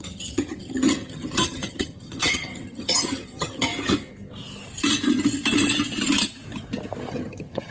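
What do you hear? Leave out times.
Metal parts of a camping coffee pot clinking and clattering as they are handled and fitted together: irregular knocks and clinks.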